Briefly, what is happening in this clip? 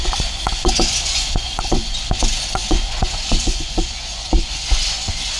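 Freight train of nuclear flask wagons rolling past.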